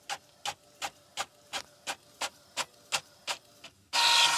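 Epson EcoTank ET-4750 inkjet printer printing a test page: an even ticking about three times a second, then a louder whir from the print mechanism's motor near the end that stops abruptly.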